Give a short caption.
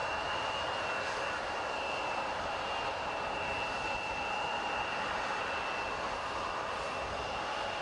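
Jet airliner engines running steadily: a high, constant whine over a broad rush of engine noise.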